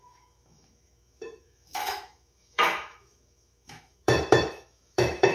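A blender jug and spatula knocking against a glass mixing bowl as pumpkin batter is scraped out: a run of sharp clattering knocks, ending in two quick double knocks, the loudest and ringing.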